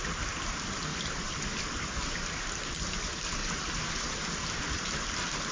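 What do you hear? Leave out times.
Melting ice dripping and trickling, with many small scattered ticks and drips over a steady low rush.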